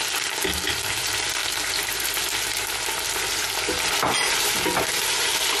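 Sliced tomatoes, onions and spices sizzling in hot oil in a stainless steel pot, with a wooden spatula scraping and knocking against the pot as they are stirred in. The sizzle is steady; the knocks come a few times, the loudest about four seconds in.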